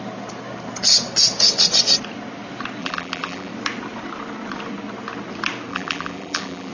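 A quick run of about six short hissing bursts, then a few faint scattered clicks.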